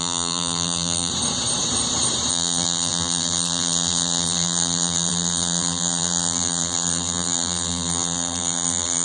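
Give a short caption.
A chorus of cicadas droning steadily at a high pitch, over a faint low rumble.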